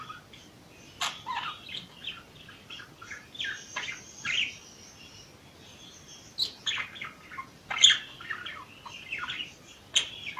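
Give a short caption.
Pet budgerigars chirping and chattering: a scattered run of short, high chirps and warbles.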